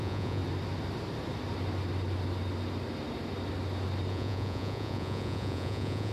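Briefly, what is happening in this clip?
Alsthom diesel-electric locomotive running at low speed as it hauls a train slowly along the platform: a loud, steady low engine hum that swells and eases a little in places.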